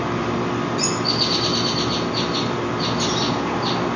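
Birds chirping in a backyard: a run of short, high-pitched chirps and brief whistled notes, starting about a second in.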